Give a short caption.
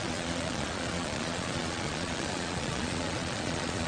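Muddy floodwater rushing in a flash flood: a steady, loud rush of water.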